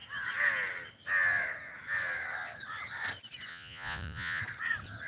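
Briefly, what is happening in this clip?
A flock of crows cawing, many short calls overlapping without a break, with patches of low rumbling noise underneath now and then.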